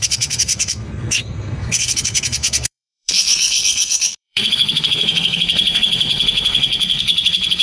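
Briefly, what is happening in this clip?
Songbird calls edited into a training track: fast trills of rapidly repeated high notes, in several phrases that stop abruptly at the cuts.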